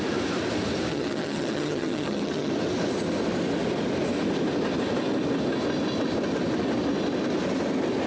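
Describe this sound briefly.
Freight cars of a long mixed freight train (covered hoppers, tank cars, boxcars) rolling past close by: a loud, steady rumble of steel wheels on rail.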